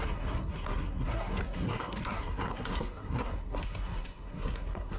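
Quick, irregular footsteps, about three a second, over a steady low rumble.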